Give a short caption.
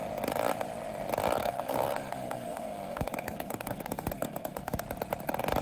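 Twin West Bend 580 five-port two-stroke kart engines running together just after a cold start, a dense rapid buzz.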